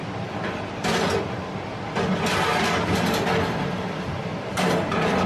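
Ceramic baking dish scraping and knocking against a metal oven rack as it is pushed into the oven, with two sharp knocks, one about a second in and one near the end, over a steady hum.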